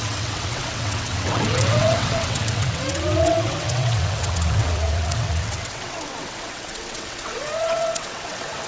whales sound hydrophone, saint gilles de la reunion
au large de saint gilles de la Réunion baleine à bosse